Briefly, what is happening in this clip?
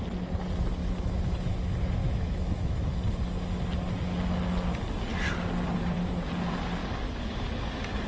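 Homemade all-wheel-drive mobility scooter rolling along at speed, its electric drive motor giving a steady whine over a dense low rumble of tyres and wind.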